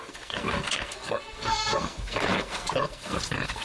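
A heavily pregnant, curly-coated gilt grunting in a series of short grunts while being stroked.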